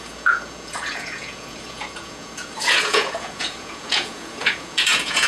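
Tequila poured from a bottle into a small glass jigger, then tipped over ice in a blender cup, a short splash about halfway through. Light clinks and knocks of glass on glass and of the bottle being handled and set down.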